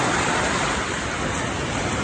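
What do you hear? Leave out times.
Ocean surf washing onto a sandy beach.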